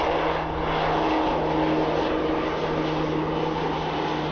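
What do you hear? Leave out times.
PZL-Mielec M28 Skytruck's twin Pratt & Whitney turboprop engines, growing louder as the aircraft flies low past.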